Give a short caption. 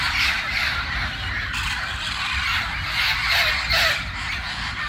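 A large flock of parakeets squawking and screeching together as they gather in a roost tree: a dense, unbroken clamour of many overlapping calls.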